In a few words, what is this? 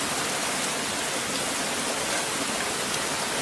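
rain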